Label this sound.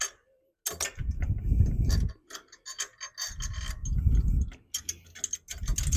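hand tools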